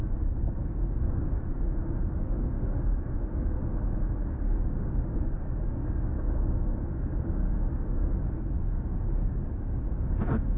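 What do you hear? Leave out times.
Steady road noise inside a car driving at freeway speed on wet pavement.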